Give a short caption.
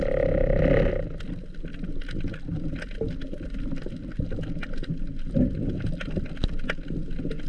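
Underwater sound picked up by a camera in a waterproof housing over a coral reef: a muffled rushing with a dense crackle of short clicks.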